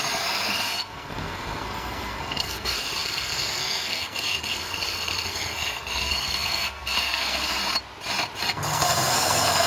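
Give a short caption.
Electric wood lathe running while a hand-held turning tool cuts into a spinning wooden blank, a continuous scraping cut broken by many short gaps.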